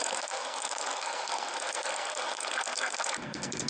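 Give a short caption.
Fast typing on a computer keyboard.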